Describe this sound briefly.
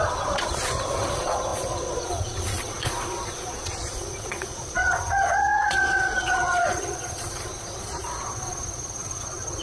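A rooster crowing faintly, one drawn-out falling call late on, with a few fainter bird calls earlier.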